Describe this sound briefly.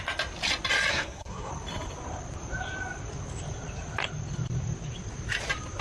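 Bricks being set by hand in wet mortar: scattered clinks and taps of brick on brick.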